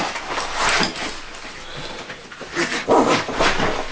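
Cordura nylon backpack and its webbing shoulder straps rustling and rubbing as the Wisport Ranger 30-litre pack is swung on and settled onto the shoulders.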